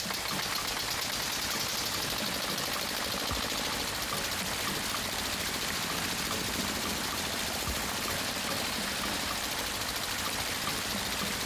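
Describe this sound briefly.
A small motor starting up.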